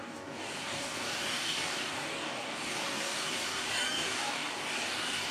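Steady mechanical whirring noise, with a faint tone above it that rises and falls about once a second.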